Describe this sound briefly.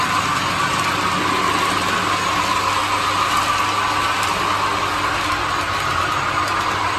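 OO gauge model trains running on the layout: a steady whirr and rumble of small locomotive motors and wheels on the track, with a constant low hum underneath.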